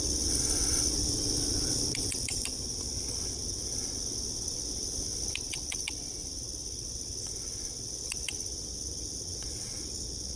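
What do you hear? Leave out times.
Steady, shrill insect chorus in two high bands, broken by three quick runs of sharp ticks.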